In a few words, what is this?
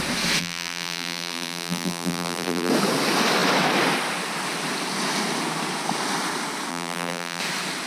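waves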